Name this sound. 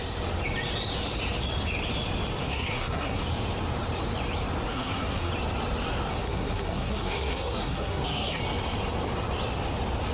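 bird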